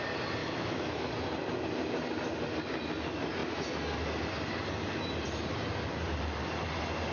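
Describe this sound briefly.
Double-stack intermodal freight train's loaded well cars rolling past close by: a steady loud rumble and clatter of steel wheels on rail.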